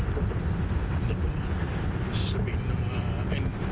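Car cabin noise at highway speed: a steady low rumble of tyres and engine, with quiet talk in the car.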